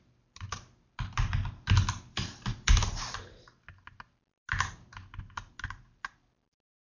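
Typing on a computer keyboard: a faint, irregular run of keystrokes that stops about six and a half seconds in.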